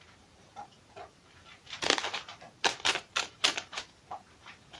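A series of short, sharp clicks and taps at irregular intervals, starting about two seconds in, after a quiet start.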